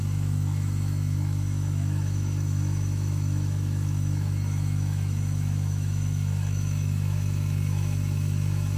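Air-conditioner compressor rigged as an air pump, running with a loud, steady low hum as it pumps air into a wheelbarrow tyre.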